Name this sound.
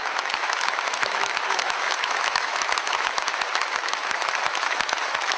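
applause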